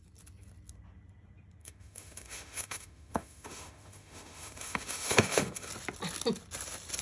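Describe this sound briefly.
Tissue paper crinkling and tearing as a wrapped sunglasses box is unwrapped and handled.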